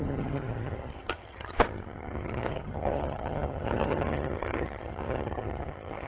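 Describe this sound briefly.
Skateboard wheels rolling on concrete, broken by several sharp clacks of tail pops and board landings.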